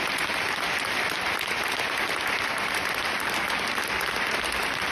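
Concert hall audience applauding steadily: many hands clapping in a dense, even patter.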